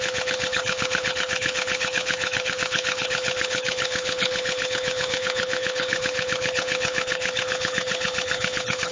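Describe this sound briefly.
Four-valve Lego vacuum engine running fast on suction from a vacuum cleaner: its Lego pistons, valves and chain-driven camshafts clatter in a rapid, even rattle over the vacuum cleaner's steady whine.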